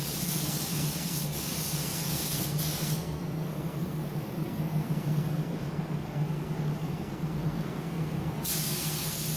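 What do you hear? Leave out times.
Pneumatic paint spray gun hissing as it applies soft-touch coating to plastic car interior trim. It sprays in passes.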